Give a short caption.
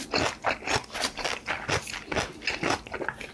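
Close-miked mukbang eating sounds: chewing of a mouthful of bibimbap, a dense, irregular run of small crunches, smacks and wet mouth noises.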